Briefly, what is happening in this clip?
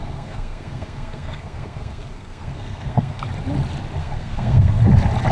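Surfski being paddled on choppy water: a steady low wind rumble on the microphone, with irregular splashes and knocks from the paddle blades entering the water and water slapping the hull.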